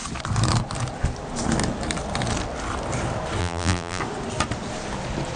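Fillet knife slicing and scraping through a steelhead on a rubber cutting mat, with the fish being handled and knocked against the board.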